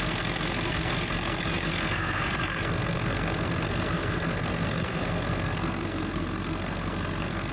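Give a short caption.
Ford 7.3-litre Power Stroke V8 turbo-diesel running with a steady, tonal note.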